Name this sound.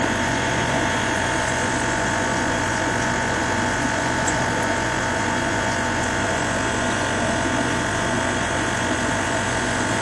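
air pump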